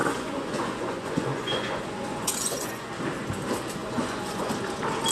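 Railway station ticket-hall ambience: a steady background din with scattered small clinks and clicks, and two brief high-pitched noise bursts about two and four and a half seconds in.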